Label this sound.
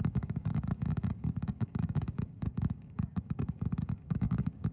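fireworks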